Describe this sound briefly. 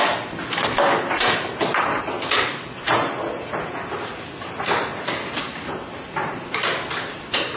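An irregular series of sharp clicks and taps from chess pieces being set down on the board during a blitz game.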